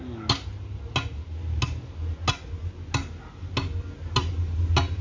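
A hammer striking a steel cutlass (machete) blade in a steady rhythm, about three blows every two seconds, each with a short metallic ring.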